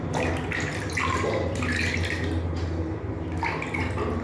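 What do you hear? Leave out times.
Water from a wall tap running into a plastic bucket, with hands scooping and splashing water several times at irregular intervals.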